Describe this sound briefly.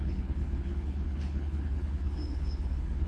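Inside a moving LiAZ 5292.67 city bus with a compressed-natural-gas YaMZ engine: a steady low engine and road rumble.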